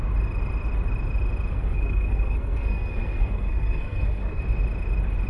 Mediapark, Köln - tree crickets, trains
place revisited, tree crickets have a different pitch tonight
(Sony PCM D50, Primo EM172)